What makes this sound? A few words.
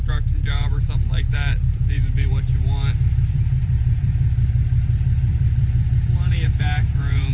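diesel engine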